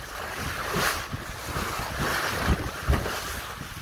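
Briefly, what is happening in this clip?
Water rushing and splashing along the hull of a Hunter 356 sailboat under sail, its bow wave breaking against the side, with wind buffeting the microphone. The rush rises and falls in surges, with a sharper splash now and then.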